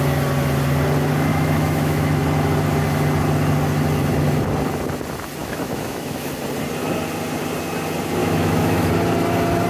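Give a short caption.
Motorboat engine running while towing a tube, with water and wind noise.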